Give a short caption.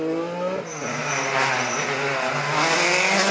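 Rally cars at full speed on a special stage, one after another.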